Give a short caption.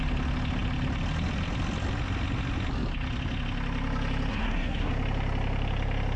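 John Deere 1025R compact tractor's three-cylinder Yanmar diesel engine running steadily at idle, with no loose rattles from the newly remounted air cleaner.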